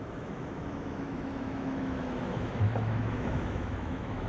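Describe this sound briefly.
Steady roadside noise: wind on the microphone with the low rumble of cars approaching along the road.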